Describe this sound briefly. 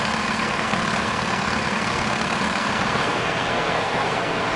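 Mercedes-Benz Atego fire engine's diesel engine running steadily with a constant hum, no revving.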